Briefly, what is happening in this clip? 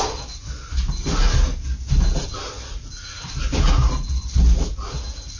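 Heavy panting from a man doing bends and thrusts.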